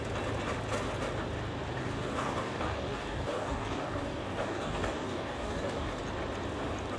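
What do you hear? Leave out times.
A 600 mm gauge Maffei 0-6-0T steam tank locomotive running with a train of wagons: a steady rumbling noise with scattered clanks and clicks from the wagons and track.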